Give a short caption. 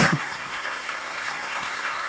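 Audience applauding steadily.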